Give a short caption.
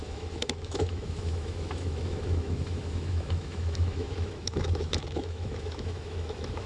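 Mountain bike ridden over gravel and dirt trail, heard through an action camera's microphone: a steady low rumble of wind and tyre noise with scattered rattles and knocks from the bike.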